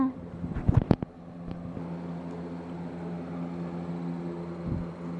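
Steady low hum of several fixed pitches, like a motor running, with the end of a shouted word falling in pitch at the very start and a few sharp clicks about half a second in.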